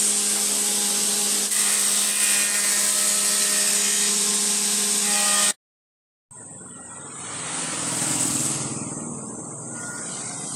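Circular saw bench running with a steady hum while a board is fed through it. It cuts off suddenly about five and a half seconds in, and after a brief silence road traffic is heard, one vehicle passing loudest about two seconds later.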